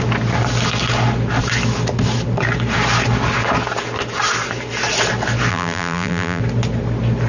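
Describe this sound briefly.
Diamond painting canvas being handled and flattened by hand: its plastic film and paper cover sheet crinkle and rustle in short, irregular bursts with scattered light clicks.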